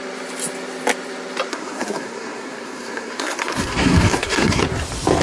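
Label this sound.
plastic packaging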